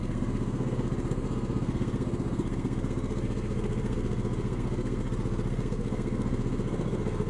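Small fishing boat's engine running steadily.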